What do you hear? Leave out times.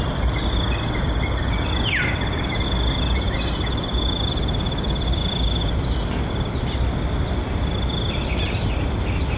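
Insects calling in a steady pulsing trill.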